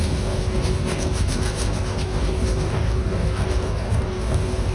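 Hand rubbing and wiping over a leather dress shoe in soft repeated strokes, over a steady low background hum.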